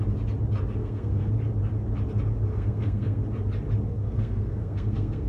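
Small paintbrush brushing over watercolor paper in a run of short, soft, irregular strokes, with a steady low hum underneath.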